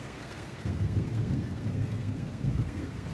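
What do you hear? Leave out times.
Hail and rain falling with a steady hiss.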